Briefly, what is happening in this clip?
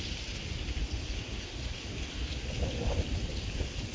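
Gusty wind buffeting the phone's microphone: an uneven low rumble under a steady hiss.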